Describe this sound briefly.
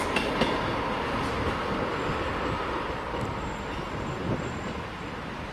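Diesel train passing through: its engine drones.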